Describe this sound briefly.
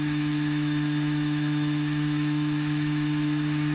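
EasyStar 2 RC plane's electric motor and pusher propeller running steadily in flight, heard from the onboard camera with wind hiss.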